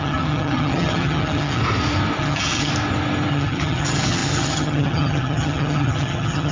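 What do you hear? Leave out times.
A Vande Bharat electric train set running, heard from inside its driving cab. A steady hum and whine of several tones sits over a low rumble.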